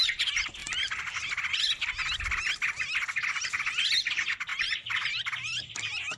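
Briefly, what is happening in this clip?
Yellow-vented bulbuls (trucukan) chattering noisily, many calls overlapping without a break.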